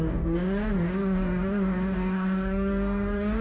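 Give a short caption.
Mazda MX-5 Cup race car's four-cylinder engine heard from the cockpit at racing speed.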